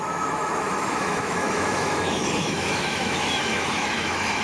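CrossCountry Voyager diesel multiple unit passing close through the station at speed: underfloor engine and wheel-on-rail noise building as it nears and runs by.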